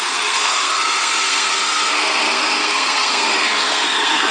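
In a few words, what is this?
tile saw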